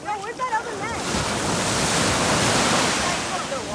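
A small wave rushes in and breaks around a wader's legs in shallow surf. The rushing swell builds about a second in and eases off near the end. Voices call out at the start.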